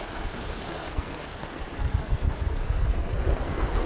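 Seawater washing and swirling against the jetty rocks, a steady rushing hiss. From about two seconds in, wind buffets the microphone with low rumbling.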